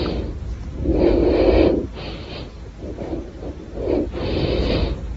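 Black leopard purring faintly on its breaths, in several soft bursts each under a second long.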